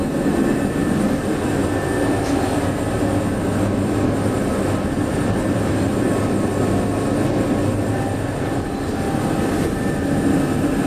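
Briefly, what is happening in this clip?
KONE inclined elevator car running along its inclined track, heard from inside the car: a steady running noise with a faint whine over it.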